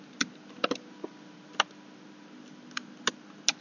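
Computer keyboard keys tapped one at a time at an irregular pace, about nine sharp clicks, while a password is typed. A faint steady hum lies under them.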